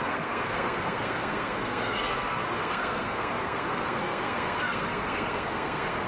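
Steady outdoor wind and harbour ambience, with a bird chirping briefly now and then.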